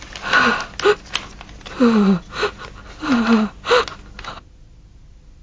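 An old woman sobbing: a string of short, gasping cries, each falling in pitch, which stop about a second before the end.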